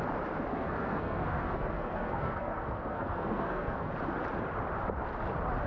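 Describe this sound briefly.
Shallow surf churning and splashing around the legs of men wading through it, with waves rushing in, and wind buffeting the microphone. A steady, dense noise with no separate knocks or calls.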